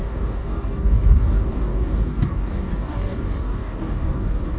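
Steady low road and engine rumble of a car cruising on an expressway, heard from inside the cabin, with a couple of faint clicks.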